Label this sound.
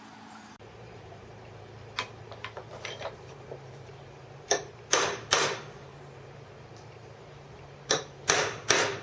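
hammer and punch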